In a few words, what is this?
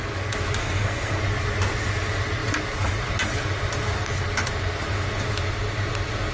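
saucepan stirring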